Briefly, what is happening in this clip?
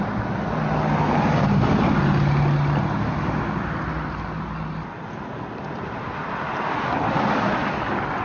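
Road traffic: cars driving past on a town street.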